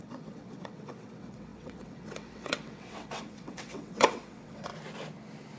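Scattered light clicks and taps as a ceramic tile is slid and set into place against plastic tile-leveling clips. One sharp tap about four seconds in is the loudest, with a smaller one about two and a half seconds in.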